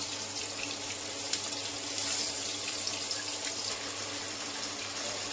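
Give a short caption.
Cornstarch-coated oysters sizzling in oil in a nonstick wok as they are laid in, after a few sharp clicks.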